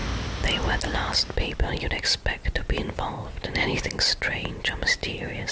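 A person whispering close to the microphone, with many sharp clicks scattered through the whisper.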